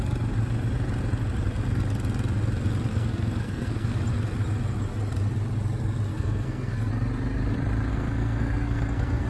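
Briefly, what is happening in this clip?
Quad bike engine running steadily under way on a dirt trail.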